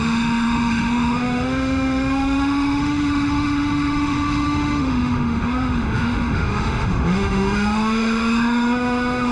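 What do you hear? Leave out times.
K20 four-cylinder engine of a K-swapped Honda EG hatchback race car at full throttle, heard from inside the cockpit.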